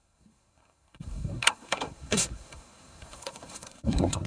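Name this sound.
tailgate chains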